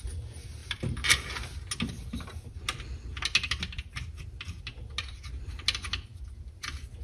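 Irregular light metallic clicks and taps of the alternator mounting bolts being fed and started by hand into a BMW E60's alternator bracket, with the alternator shifted in its mount.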